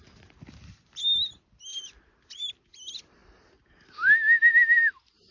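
A person whistles one long note that slides up and then holds steady for about a second, near the end. Before it come four short, high chirps, and faint rustling in rough grass at the start.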